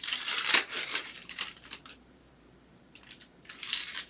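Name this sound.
card pack wrapper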